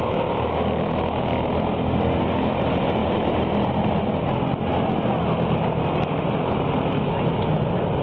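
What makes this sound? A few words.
race car engine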